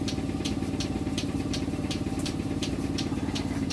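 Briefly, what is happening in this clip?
Electric cow milking machine running.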